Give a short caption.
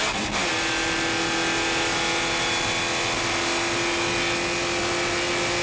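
Porsche 944 Spec race car's four-cylinder engine heard from inside the cockpit, pulling hard under full throttle with the pitch climbing slowly.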